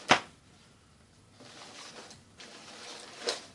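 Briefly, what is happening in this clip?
Waterproof children's rain overalls rustling and crinkling as they are handled and folded, with their cardboard and foil tags.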